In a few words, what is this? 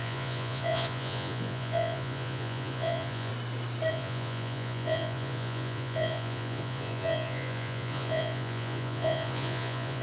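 patient monitor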